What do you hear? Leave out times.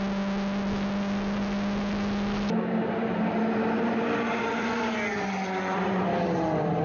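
BMW 318ti Cup race car's four-cylinder engine heard from inside the stripped cabin, held at high revs under load.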